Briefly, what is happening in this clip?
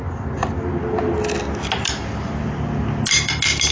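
Screwdriver prying at the plastic cap over a motorcycle's upper ball-joint nut: scattered light clicks and scrapes of the tool against the cap and metal.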